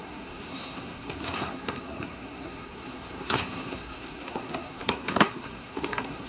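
Wax crayons clicking and rattling against one another in a plastic crayon tub as a hand rummages through them: faint scattered clicks, busiest in the second half.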